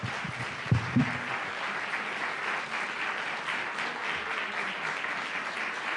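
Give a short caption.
Audience applauding steadily.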